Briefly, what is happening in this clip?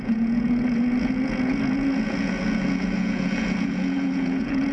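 Road bike riding on asphalt, heard from a camera mounted on its frame: wind and tyre-on-road noise with a hum.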